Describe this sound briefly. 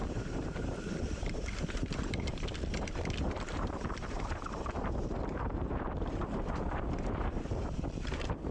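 Heavy wind noise on a GoPro microphone during a fast mountain-bike descent on a dirt trail, mixed with tyre roar and frequent small clatters and knocks from the bike over the rough ground.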